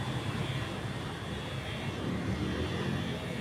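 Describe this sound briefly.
Electric hair clippers buzzing steadily as they cut a boy's short hair.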